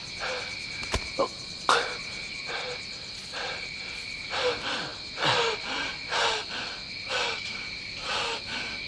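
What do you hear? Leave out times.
Night-time jungle insects, crickets, chirring as a steady high drone.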